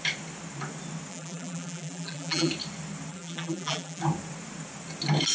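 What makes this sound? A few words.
metal tools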